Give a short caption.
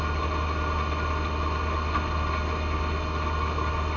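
John Deere 1025R subcompact tractor's three-cylinder diesel running steadily under load while its front-mounted 54-inch snowblower throws heavy wet snow, a low engine drone with a steady high whine over it.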